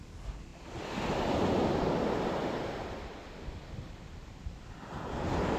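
Surf washing up a sandy beach, two waves swelling in and falling away, the first about half a second in and the second near the end, with wind noise on the microphone.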